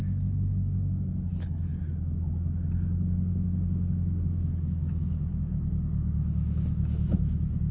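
Supercharged 6.2-litre LT4 V8 of a Chevrolet Camaro ZL1 1LE running at low, steady revs, heard from inside the cabin as an even low drone. A few faint ticks sit over it.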